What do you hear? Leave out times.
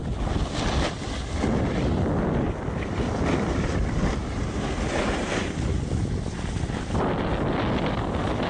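Wind buffeting the microphone of a camera moving fast down a ski slope, a loud, steady low rushing. Over it.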